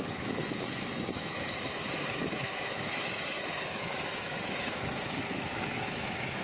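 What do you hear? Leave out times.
Bombardier Q400 turboprop airliner's Pratt & Whitney PW150A engines and six-bladed propellers running at taxi power as it taxis past.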